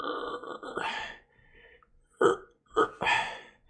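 A man's non-word throaty vocal sound, drawn out for about a second and a half, then two short vocal bursts near the end.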